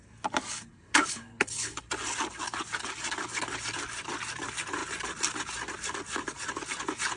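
Metal taping knife mixing setting-type joint compound with water in a metal mud pan, scraping against the pan. A few separate scrapes come first, then fast, continuous back-and-forth mixing strokes from about two seconds in.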